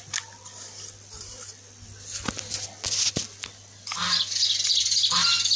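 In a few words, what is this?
bird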